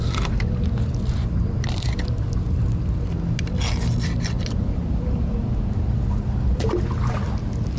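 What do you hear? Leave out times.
Fillet knife cutting through the flesh of a cero mackerel, with wet, squishy slicing and scraping sounds in several short strokes over a steady low background rumble.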